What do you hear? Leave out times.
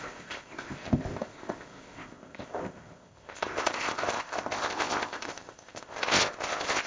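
White packing paper crinkling and rustling in irregular bursts as a paper-wrapped item is lifted out of a cardboard box and handled.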